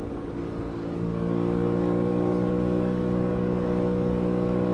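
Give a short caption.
Aprilia Tuono 660's 659 cc parallel-twin engine under way, heard from the rider's seat.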